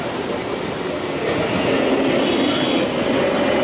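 Loud, steady rumble of heavy city street noise that swells about two seconds in, with a faint high squeal near the middle.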